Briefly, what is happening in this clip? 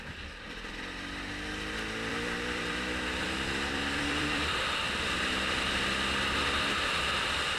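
A vehicle engine running, its pitch climbing and dropping back again and again, over a steady rush of wind or road noise.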